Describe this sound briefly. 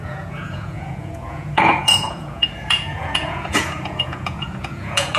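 A metal spoon stirring cocoa powder and water in a glass tumbler, clinking against the glass again and again at an uneven pace.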